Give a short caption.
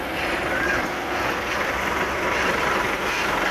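Vehicles running on a wet road: engine noise with tyre hiss on wet tarmac.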